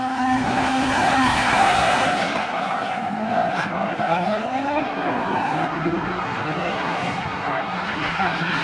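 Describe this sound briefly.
Drift cars' engines revving up and down hard, several at once, over tyres squealing and skidding.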